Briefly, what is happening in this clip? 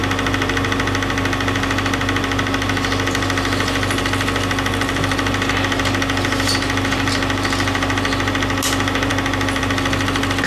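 Film projector running: a steady mechanical hum that never changes.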